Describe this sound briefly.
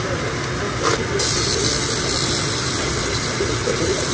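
Wet lapidary flat lap running, its spinning disc fed with water from a coolant nozzle.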